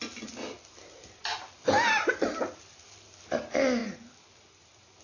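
A person coughing and clearing the throat in three short bouts; the loudest comes about two seconds in.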